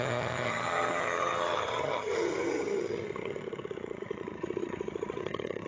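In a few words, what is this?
chainsaw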